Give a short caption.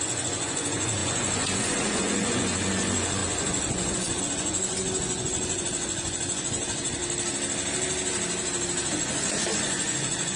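An engine running steadily in the background, its pitch wandering slowly up and down.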